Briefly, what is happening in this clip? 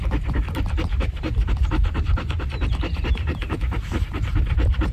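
A dog panting steadily with its mouth open: quick, even breaths in and out.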